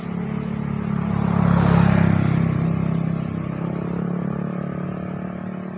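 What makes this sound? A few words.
motorcycle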